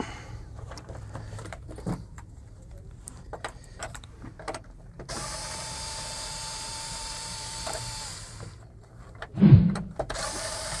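Electric screwdriver running twice, about three seconds each, backing screws out of a TV's back cover, with a thump between the runs and light clicks of handling before the first.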